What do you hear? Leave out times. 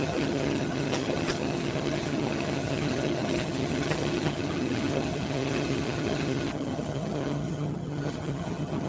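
Electric-hauled passenger train running on the rails, heard from aboard: a steady rumble of wheels on track with clicks from rail joints and points.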